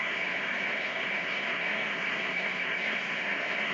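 Steady hiss with a low electrical hum and a thin, high, constant whine: the background noise of the recording itself, with no other sound.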